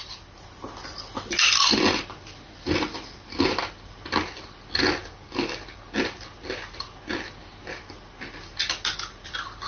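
A person chewing a Doritos tortilla chip with the mouth close to the microphone: a crisp bite about one and a half seconds in, then a steady run of crunches roughly every two-thirds of a second, with a couple of louder crunches near the end.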